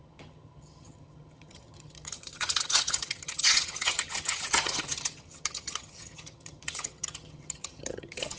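Foil wrapper of an Upper Deck hockey card pack crinkling and tearing as it is ripped open by hand. The crackling is densest from about two to five seconds in, with scattered crinkles after.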